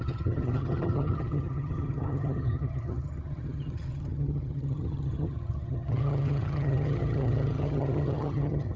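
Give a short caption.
Motorcycle engine running at steady riding speed on a dirt track, easing off briefly a couple of times.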